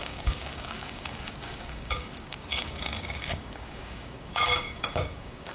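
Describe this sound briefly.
A spatula stirring and scraping a soft creamed butter-and-egg mixture around a glass mixing bowl, with quick sticky scrapes and clicks.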